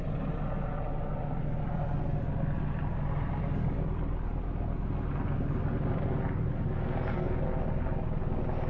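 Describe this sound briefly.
Steady hum of a multirotor camera drone's propellers.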